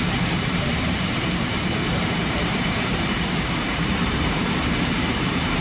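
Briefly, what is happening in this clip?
BR Standard Class 4MT 2-6-0 steam locomotive No. 76084 standing in steam, giving a steady hiss of escaping steam that rises and falls in steps, with a faint low hum underneath.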